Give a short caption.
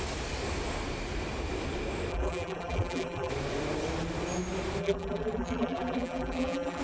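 Moscow metro 81-717.5 train pulling out of the station. Its traction motors whine, rising steadily in pitch as it accelerates, over a steady rumble of wheels.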